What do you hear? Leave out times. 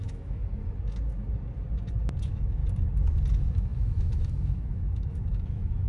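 Car's road and engine rumble heard from inside the cabin while driving.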